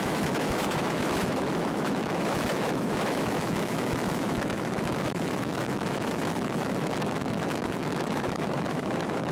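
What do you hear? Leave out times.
Honda Dio ZX 50 cc two-stroke scooter engine of a road-legal kart running hard at speed, heard close up, mixed with heavy wind buffeting on the microphone.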